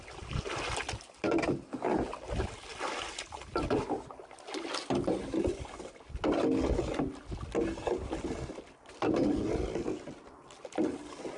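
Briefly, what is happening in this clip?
A shovel mixing wet cement in a wheelbarrow.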